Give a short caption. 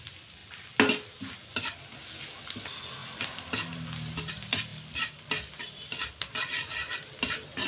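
Chopped garlic, onion and ginger sizzling in a metal wok while a metal spatula stirs them, clicking and scraping against the pan again and again.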